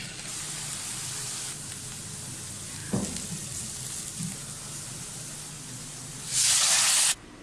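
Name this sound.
kitchen knife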